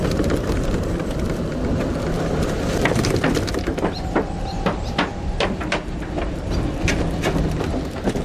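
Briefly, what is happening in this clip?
Golf cart driving along a path, with a steady rumble of wheels and motion.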